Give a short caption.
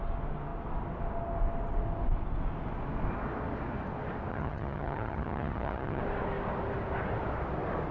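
Commercial jet airliner engines on departure and approach.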